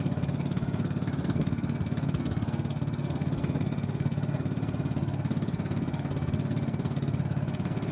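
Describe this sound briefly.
Small engine of an outrigger boat (bangka) running steadily under way.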